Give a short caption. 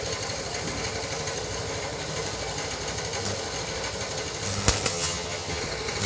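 Steady mechanical hum, with a few sharp clicks and short crackles scattered through it.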